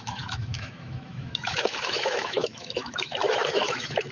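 A few light plastic clicks and knocks, then water sloshing and splashing in a tub as a plastic toy is scrubbed in it, starting about one and a half seconds in.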